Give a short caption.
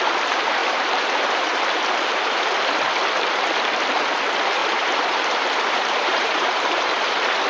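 Glacial meltwater mountain stream running with a steady, unchanging rush of water.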